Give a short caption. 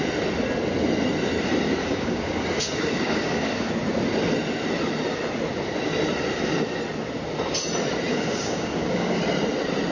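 Amtrak passenger train's horn sounding as it approaches at speed.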